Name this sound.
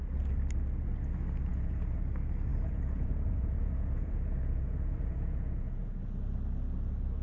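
boat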